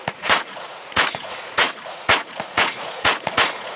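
Pistol shots fired in a rapid string, about two a second, seven strong cracks in all, at steel plate targets that ring faintly when hit.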